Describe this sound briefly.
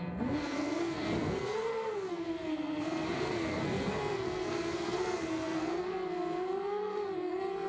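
Racing quadcopter's electric motors and propellers whining in flight, heard from a camera mounted on the quad.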